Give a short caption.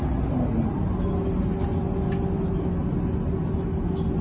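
Scania K230UB bus running on the road, heard from inside the passenger cabin: its five-cylinder diesel engine and the loud, uncommon radiator noise hum steadily. The pitch climbs and drops back several times as the bus speeds up and shifts gear.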